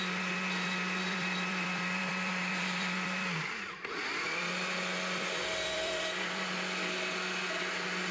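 Stihl chainsaw with a carving bar running at high speed as it cuts into a small wooden owl carving. About four seconds in, the revs sag and the sound dips briefly, then it picks straight back up to full speed.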